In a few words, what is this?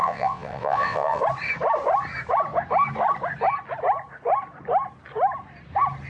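zebra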